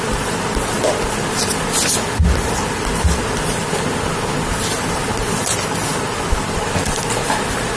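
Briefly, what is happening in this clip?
A sheet of drawing paper being handled and shifted on a table.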